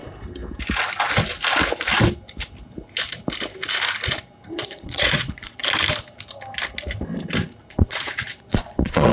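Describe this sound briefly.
A kitchen knife pries bars of peanut brittle off baking paper.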